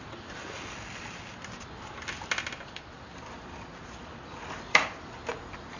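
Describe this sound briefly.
Vinyl wrap being peeled by hand off a plastic center console.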